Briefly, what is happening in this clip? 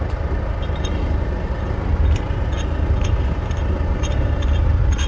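Heavy truck engine running steadily at idle, with scattered light metal clinks of chain rigging on top.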